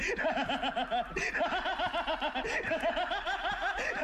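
Men laughing together in a long, rapid, rhythmic run of 'ha-ha-ha', a villain's mocking laugh.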